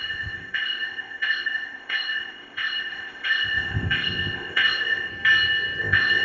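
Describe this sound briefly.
A Metra Electric bi-level electric commuter train pulling into a station.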